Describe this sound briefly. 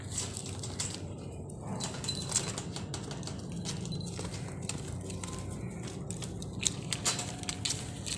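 Irregular clicking, crackling and rustling as a young ring-necked parakeet moves and climbs about its wire cage over dry grass litter.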